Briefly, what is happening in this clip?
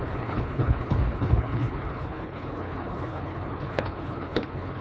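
Street ambience: a steady hum of traffic.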